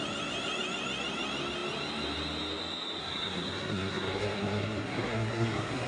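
Jet airliner's engines: a steady rumble with a high whine that comes in about two seconds in and rises slightly.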